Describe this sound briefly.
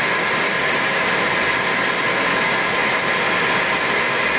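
Military helicopter heard from inside the cabin in flight: steady turbine and rotor noise with a steady high whine.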